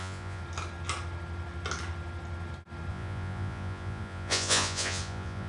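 Crunching and crackling of a person chewing an oven-roasted chestnut charred black. It comes as a few short crunches, with a denser run of crunching about four and a half seconds in.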